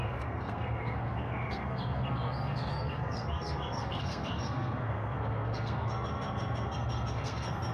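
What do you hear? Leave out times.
Songbirds chirping and trilling in a dawn chorus.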